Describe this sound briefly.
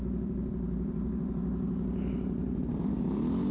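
Off-road vehicle engine running steadily over a low rumble.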